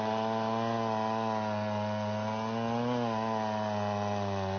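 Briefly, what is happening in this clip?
Stihl 1106 Contra 106cc two-stroke chainsaw with a fresh .404 chain, at full throttle cutting through a log round, its engine note wavering under load.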